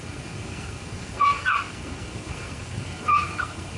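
Dry-erase marker squeaking on a whiteboard as symbols are written: two pairs of short, high squeaks about two seconds apart.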